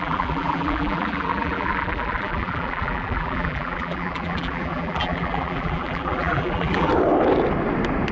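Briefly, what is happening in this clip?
Steady wind rush and road noise of a bicycle ride, heard through a handlebar or helmet action camera.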